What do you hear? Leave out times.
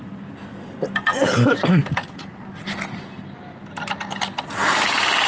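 Light metallic clicks and taps of hand tools and parts against an engine block.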